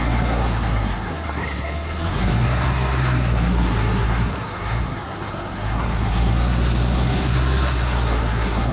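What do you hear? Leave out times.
Bulldozer diesel engine revving up and dropping back again and again as the dozer works under load pushing stone.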